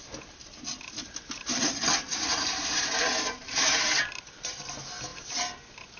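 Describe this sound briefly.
Painted sheet-metal cover of a Robot 400 slow-scan TV scan converter being lifted and slid off its chassis by hand.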